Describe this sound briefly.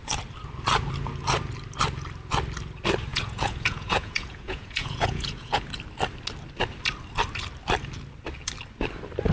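A person chewing food close to the microphone, a run of wet smacking and clicking mouth sounds with crunches of raw cucumber.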